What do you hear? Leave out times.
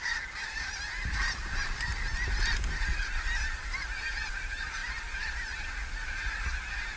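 A large flock of geese honking overhead in a continuous, dense chorus of many overlapping calls.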